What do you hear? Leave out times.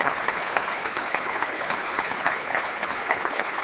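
Audience applauding.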